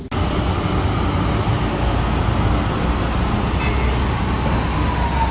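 Street traffic heard from above, with a tram passing on its tracks: a steady rumble and road noise. A faint whine slowly falls in pitch over the last couple of seconds.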